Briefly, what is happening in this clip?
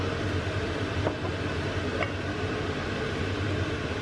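Sliced onions frying in oil in a metal saucepan over a steady low hum.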